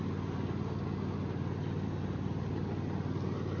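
Cub Cadet XT1 LT46 riding lawn mower's engine running steadily while the mower is driven along. A man's voice starts just at the end.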